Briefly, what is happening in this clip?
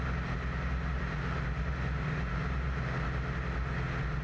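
Light twin-engine aircraft's wing-mounted piston engine and propeller in flight, a steady, unchanging drone with a low hum and a higher band of noise above it.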